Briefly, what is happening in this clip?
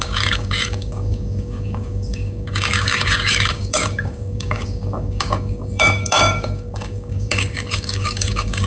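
Metal spoon stirring a thin, watery sauce in a ceramic bowl: scattered clinks of the spoon against the bowl and the swish of liquid.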